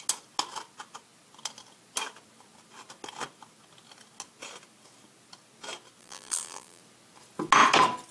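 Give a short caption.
Scissors snipping through the thin aluminium wall of a drink can: irregular, crisp small clicks, one after another, as a rough-cut edge is trimmed down to a marked line.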